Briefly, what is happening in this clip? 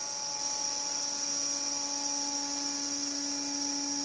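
Zuccato Energia ZE-150-LT ORC power module running: a steady, high-pitched machine whine made of several constant tones.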